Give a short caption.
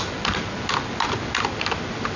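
Computer keyboard being typed on, quiet key clicks coming in short quick runs with pauses between them.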